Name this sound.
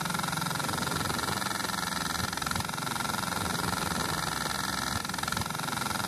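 toy helicopter motor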